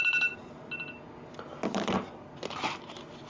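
Phone timer alarm beeping rapidly in a two-tone pattern for under a second, then one more short beep about half a second in, marking the end of a timed minute. Two short noisy sounds follow, about one and a half and two and a half seconds in.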